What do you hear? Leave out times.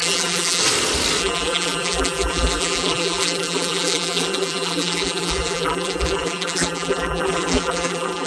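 Onion rings and pork pieces sizzling and bubbling in a dark sauce in a nonstick pan, stirred and scraped with a spatula, with a few short knocks of the spatula against the pan.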